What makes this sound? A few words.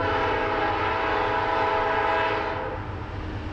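train horn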